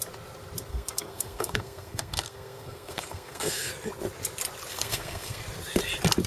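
Sounds of a small boat on the water: scattered knocks and clicks and water against the hull over a faint steady hum, with a short splashy hiss about three and a half seconds in.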